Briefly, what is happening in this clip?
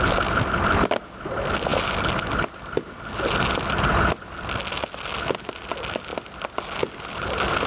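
Aerial fireworks firing a rapid string of shots, with popping and crackling bursts between the launches.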